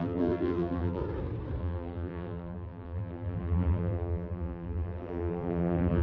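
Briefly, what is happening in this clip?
F-35A Lightning II's single afterburning turbofan (Pratt & Whitney F135) as the jet flies a high-g display turn.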